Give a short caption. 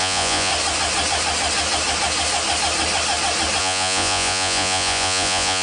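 Turbocharged EFI air-cooled VW flat-four being cranked over on the starter without firing, to prime the oil system and check for oil leaks. Two long cranking runs with a short pause between, after a couple of clicks.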